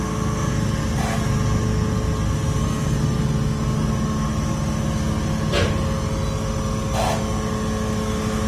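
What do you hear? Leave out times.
Zuhafa 720P foldable quadcopter's small electric motors and propellers whining steadily in flight.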